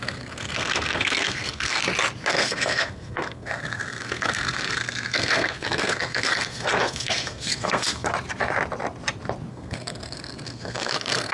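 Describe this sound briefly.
Paper scissors cutting a circle out of a sheet of paper.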